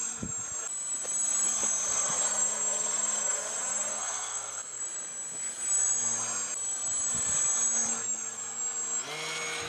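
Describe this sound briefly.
Electric RC airplane in flight, its Exceed RC 300 Alpha brushless motor spinning a 7x5 APC propeller with a steady high whine over a lower buzz, swelling and fading as the plane passes.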